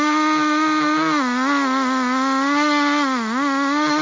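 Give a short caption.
Holzfforma G660 two-stroke chainsaw running at full throttle as it rips lengthwise through red oak in a chainsaw mill, its pitch dipping and recovering under the load.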